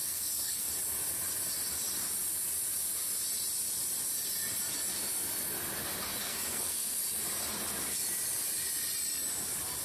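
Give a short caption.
Loaded-train coal cars rolling steadily past on a curve: steel wheels rumbling and clattering on the rail, with a steady high squeal from the wheel flanges grinding against the curved rail.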